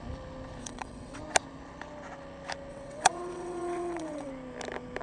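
Radio-controlled aerobatic model airplane's engine and propeller running with a steady note that rises in pitch about three seconds in as the throttle opens, then falls back a second or so later. Two sharp clicks, one about one and a half seconds in and one as the pitch rises.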